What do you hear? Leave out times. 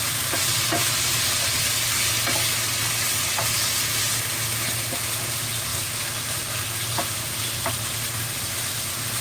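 Chicken leg pieces hitting hot oil in a frying pan, setting off loud, steady sizzling that slowly eases off.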